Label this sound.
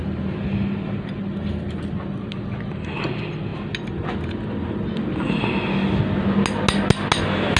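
impact wrench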